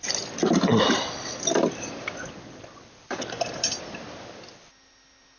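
Keys jangling and things clattering as hands rummage in a Honda Gold Wing's hard saddlebag, with a few sharp clicks. The sound cuts off to near silence about five seconds in.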